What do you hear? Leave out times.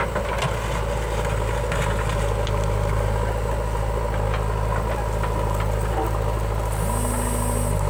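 JCB 3DX backhoe loader's diesel engine running steadily while it digs and loads soil, its pitch stepping up and down with the load.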